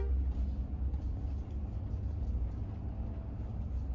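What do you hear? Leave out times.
Steady low drone of a Hino RM 280 coach running, heard from inside the cabin.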